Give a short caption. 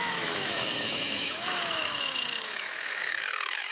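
Angle grinder cutting through a steel PTO driveshaft tube.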